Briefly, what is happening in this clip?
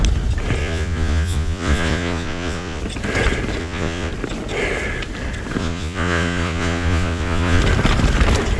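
Mountain bike descending a rough trail at race pace: a steady rumble of wind and tyres on dirt, with irregular knocks and rattles from the bike over bumps.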